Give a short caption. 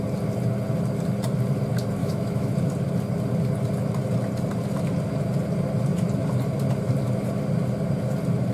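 Steady hum of an induction cooktop running under a saucepan of simmering curry.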